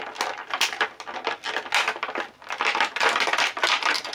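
Stiff clear plastic packaging crinkling and crackling in irregular bursts as an action figure is worked out of its plastic tray, loudest about three seconds in.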